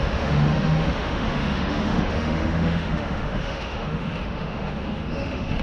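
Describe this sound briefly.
Wind rumble on the microphone of a moving bicycle, mixed with road traffic passing alongside.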